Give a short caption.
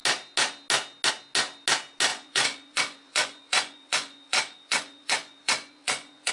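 Hammer striking a steel pin punch to drive a rivet out of a coal shovel's steel socket resting on an anvil: sharp metallic taps, each with a short ring. A few irregular taps come first.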